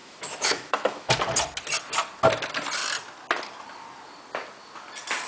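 Glazed wooden door being unlatched and opened: a run of clicks and knocks from the handle and latch, two of them heavier thumps, then a few lighter taps.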